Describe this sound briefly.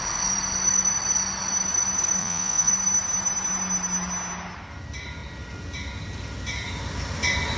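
Passenger trains rolling past close by. First an MBTA commuter rail train moving along a station platform with a steady hum. After a cut, a louder Amtrak train of stainless-steel cars passes at speed, its wheels rumbling and clattering over the rails.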